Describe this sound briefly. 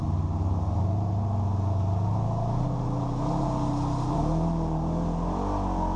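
Polaris RZR side-by-side's engine pulling along a trail, its pitch rising and falling again and again as the throttle goes on and off, over a steady rumble from the drivetrain and tyres.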